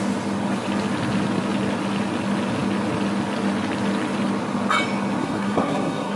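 Chicken stock and paella rice boiling in a covered pan, a steady bubbling with a low hum beneath it. About four and a half seconds in, the stainless steel lid clinks once as it is set back on the pan.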